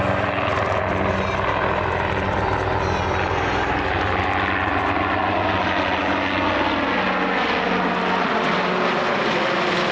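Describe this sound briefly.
Two UH-60J Black Hawk rescue helicopters and a U-125A twin-engine jet flying past overhead in close formation: a steady combined rotor beat and engine noise.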